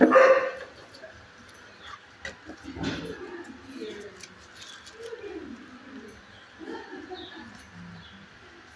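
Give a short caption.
A dog barking in a shelter kennel.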